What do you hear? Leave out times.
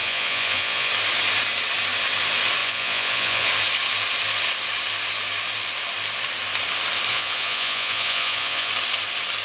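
Chunks of beef searing in hot oil and caramelised sugar in a caldero, a loud steady sizzle, with a wooden spoon stirring the meat. This is the first browning of Dominican carne guisada in caramel.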